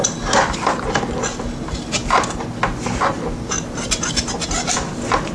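A curling iron being worked through hair: scattered small clicks and rustling as the iron's clamp and barrel are handled in the hair, several a second, unevenly spaced.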